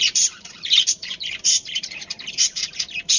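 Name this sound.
budgerigar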